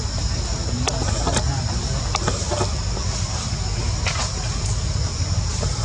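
Steady, high-pitched insect chorus in forest, with a few sharp ticks scattered through; the loudest tick comes about half a second in.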